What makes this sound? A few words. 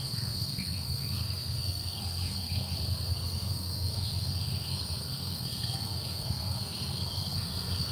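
rooster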